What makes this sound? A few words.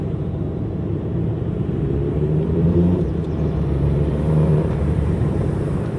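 motorcycle engine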